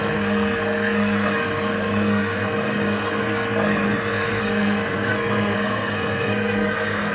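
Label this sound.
band saw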